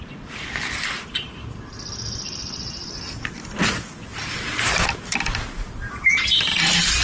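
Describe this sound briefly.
Small birds trilling in short high-pitched spells, over faint background noise. Scattered short bursts of rustling or handling noise break in.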